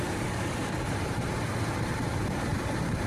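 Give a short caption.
A 1997 Ford Expedition's V8 engine idling steadily, heard up close at the alternator and serpentine belt drive. It runs on a newly fitted serpentine belt that replaced a worn, noisy one, and the owner judges that it sounds better.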